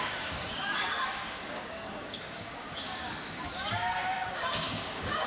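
Sneakers squeaking on a hardwood gym floor and the ball being hit during a volleyball rally, with a couple of sharp hits about three and a half and four and a half seconds in. Players' and spectators' voices echo in the gym.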